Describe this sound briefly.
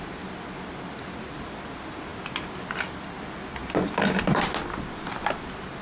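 Plastic packaging crinkling and a cardboard box being handled while an RGB LED strip kit is unpacked, its power adapter, controller and bagged remote lifted out and set down on a desk.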